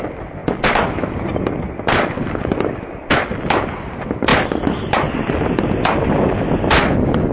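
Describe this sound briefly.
Royal Party Battery Power Station, a 20-shot 18 mm consumer fireworks cake, firing.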